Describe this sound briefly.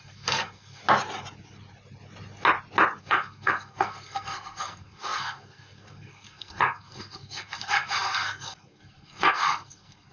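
Kitchen knife cutting raw chicken breast into cubes on a bamboo cutting board: irregular knocks of the blade through the meat onto the wood, some in quick runs.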